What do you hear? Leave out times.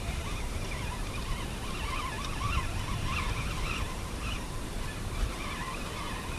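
Spinning fishing reel being wound in against a hooked fish, in short spells of whirring with a few clicks, over a steady rumble of wind on the microphone and water around the kayak.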